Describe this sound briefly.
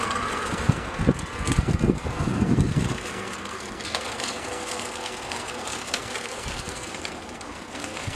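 A car passing on a wet road.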